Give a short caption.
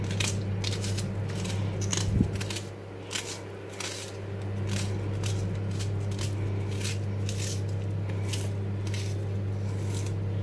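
A knife chopping through a raw onion held in the hand.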